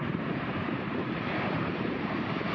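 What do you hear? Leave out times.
Jet airliner engines on climb-out after takeoff, a steady noise.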